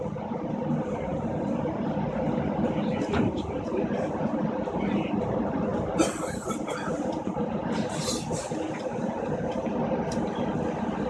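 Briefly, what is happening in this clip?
Steady drone of offshore platform machinery, several fixed hum tones held throughout, with a few brief clattering bursts now and then.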